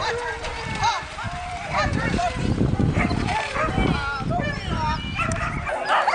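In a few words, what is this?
sled dogs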